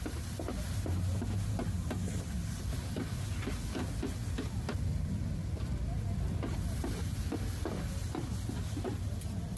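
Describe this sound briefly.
Metal spatula scraping and clacking against a large shallow metal wok as short noodles with beef, bean sprouts and greens are stir-fried, over a steady sizzle. The clacks come many times throughout, with no pattern.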